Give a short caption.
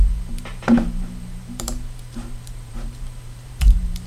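Scattered clicks of a computer keyboard and mouse.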